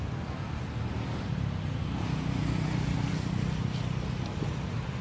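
Steady low outdoor rumble, with a few faint clicks about four seconds in.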